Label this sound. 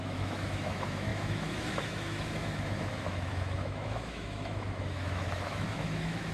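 skid steer engine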